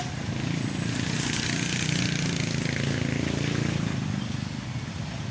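Road traffic: a passing car's engine hums steadily, and its tyre hiss swells through the middle and then fades.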